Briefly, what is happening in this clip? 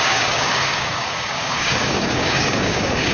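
ATR 72-600 turboprop airliner's twin Pratt & Whitney PW127 engines and six-bladed propellers running on the ground as it rolls and taxis: a steady propeller drone with a high engine whine over it, swelling in loudness a few times.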